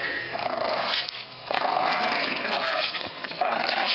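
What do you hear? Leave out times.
Dog growling in a series of drawn-out growls while it clings by its teeth to a rope hanging from a tree.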